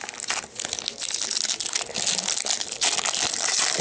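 Foil trading-card pack wrapper crinkling as it is handled and opened, a dense crackle that grows louder from about a second in.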